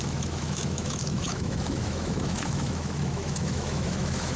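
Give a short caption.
Boat motor running steadily.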